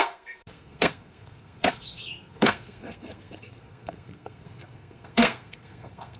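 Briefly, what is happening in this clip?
Heavy steel cleaver chopping duck pieces on a wooden cutting board: seven sharp chops at uneven intervals.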